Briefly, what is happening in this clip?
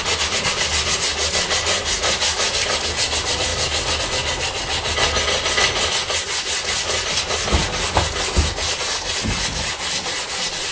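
A belt grinder's abrasive belt running against a wooden knife handle.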